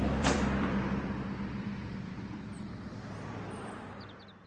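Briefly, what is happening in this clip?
Outdoor street traffic.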